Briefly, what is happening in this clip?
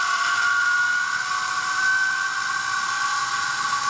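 Zip-line trolley pulleys running along the steel cable: a loud, steady high-pitched metallic whine.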